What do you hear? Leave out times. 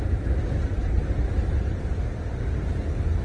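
Steady low rumble of road traffic from a nearby highway overpass, with no separate sounds standing out.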